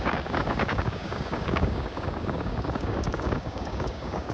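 Gusty wind on the microphone over rough, storm-driven surf breaking and churning against a seawall.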